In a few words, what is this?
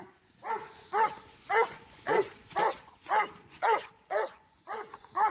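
dog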